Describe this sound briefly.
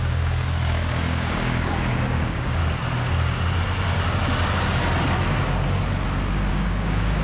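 Tractor engines and other vehicles running as they drive past one after another in a procession.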